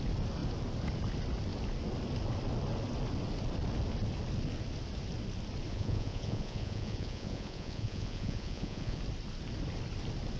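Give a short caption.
Heavy thunderstorm.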